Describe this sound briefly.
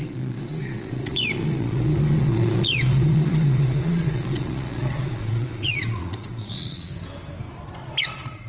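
White-eye (pleci) calls.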